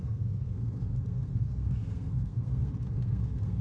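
Steady low rumble of a car driving on a rain-wet road, heard from inside the cabin, with a single short click near the end.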